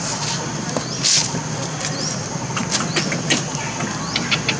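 Dry fallen leaves crackling and rustling as macaques move over them, with one sharp louder rustle about a second in and a few quick crackles near the end. Under it a steady high-pitched drone with short rising chirps now and then.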